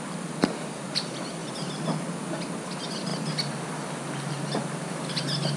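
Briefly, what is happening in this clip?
Scattered raindrops tapping on the GoPro's housing over a light rain hiss.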